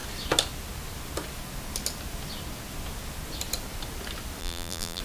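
Scattered clicks of a computer keyboard and mouse, about a dozen sharp taps spaced irregularly, several in quick pairs.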